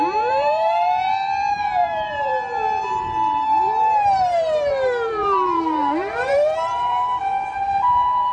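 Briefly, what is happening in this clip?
Japanese fire and emergency vehicles passing in convoy with sirens sounding.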